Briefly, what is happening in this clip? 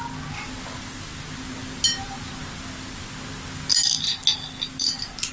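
Small pearl beads clinking against a plate as fingers pick through them: a few light clicks.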